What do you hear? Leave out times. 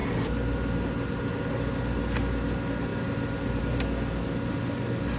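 Steady hum of a ramen cooking machine running under a paper bowl of noodles, with a few faint ticks scattered through.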